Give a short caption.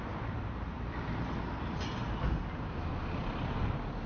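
Street traffic.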